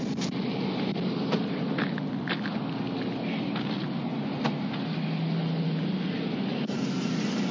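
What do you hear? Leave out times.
Steady low rumble of a stopped car's engine and the road, with scattered sharp clicks and faint, indistinct voices.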